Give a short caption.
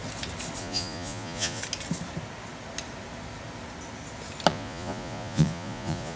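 An electric fan's motor and gear housing being handled and scrubbed with a toothbrush: light scrubbing with several sharp clicks and knocks of plastic and metal parts.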